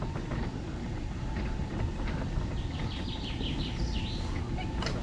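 Electric wheelchair driving along a dirt path: a steady low rumble from the wheels with a faint steady motor whine. A bird sings a short run of quick high chirps about two and a half seconds in.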